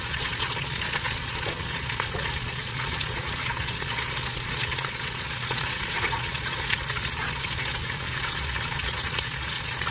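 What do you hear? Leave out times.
Cheesy chicken tacos frying in shallow oil in a nonstick pan: a steady sizzle with small crackles.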